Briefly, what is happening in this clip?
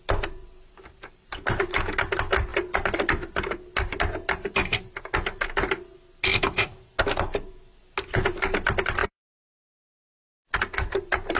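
Typing on a computer keyboard.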